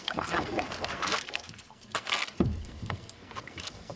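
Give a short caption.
Kayak paddling: the paddle swishing and splashing through the water, with repeated sharp knocks and clicks throughout.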